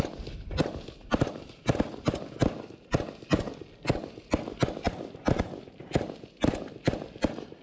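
Rifle gunfire at close range: single shots fired in quick succession, about three a second, with no pause.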